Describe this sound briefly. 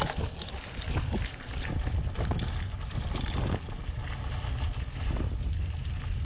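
Mountain bike riding fast down a dirt forest trail: wind buffets the microphone in a steady heavy rumble, and the bike rattles and knocks many times as it runs over bumps and roots.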